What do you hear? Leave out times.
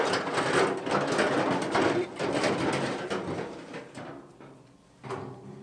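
Rusty steel oil drum rolled on its side across the ground, a loud, continuous clattering rumble.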